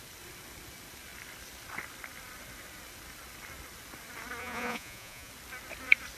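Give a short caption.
Bush flies buzzing around the microphone in brief passes.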